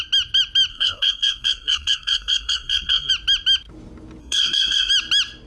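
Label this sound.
parrot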